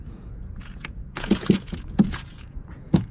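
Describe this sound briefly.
A string of irregular sharp knocks and clicks as a freshly landed trout and a landing net are handled on a plastic kayak deck, the lure's hooks snagged in the net mesh.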